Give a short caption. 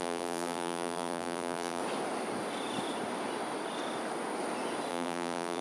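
Steady outdoor urban ambience at dusk: a constant hum of distant traffic under a steady high-pitched drone, with a few faint, short bird calls now and then.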